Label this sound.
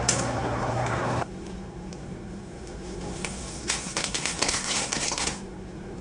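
boiling water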